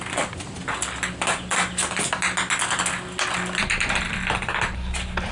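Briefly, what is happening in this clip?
Ping pong balls being batted by kittens, clicking and bouncing irregularly on a tile floor, many light hollow taps in quick succession.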